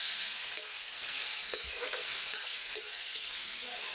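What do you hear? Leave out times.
Meat sizzling as it is stirred with a ladle in a wok over a wood fire.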